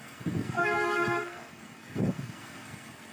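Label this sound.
vehicle horn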